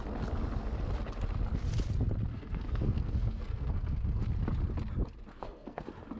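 Wind buffeting the microphone of a mountain-bike camera, over the bike rattling and knocking as it rolls down the trail. The wind rumble drops about five seconds in, leaving scattered clicks and knocks.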